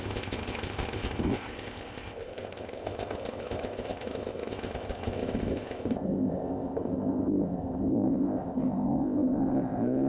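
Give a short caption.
Enduro motorcycle engine revving up and down while riding over rough ground, with clattering.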